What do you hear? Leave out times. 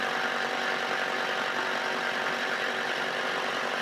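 A motor running steadily: a continuous mechanical drone made of several steady tones, with no change in speed.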